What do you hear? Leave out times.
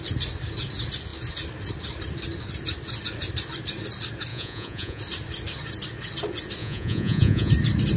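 Grooming shears snipping through a poodle's dense coat.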